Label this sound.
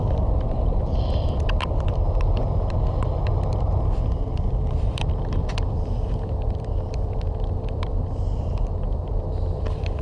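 diesel locomotive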